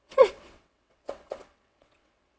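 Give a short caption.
A person's short, breathy laughs.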